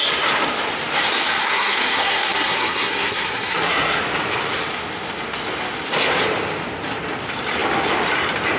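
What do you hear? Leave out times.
Wrecking ball demolition of a brick and concrete building.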